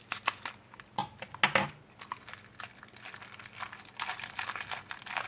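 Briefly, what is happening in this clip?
Small plastic bags crinkling and being torn open, with foam beads pouring and rustling out into a glass dish.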